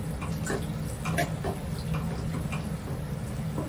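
Kitchen cooking sounds: a few short, light knocks and clinks from utensils over a steady low hum.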